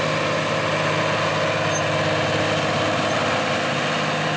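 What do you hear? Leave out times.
AGCO White 8810 tractor's diesel engine working steadily under load, pulling a field cultivator through sod.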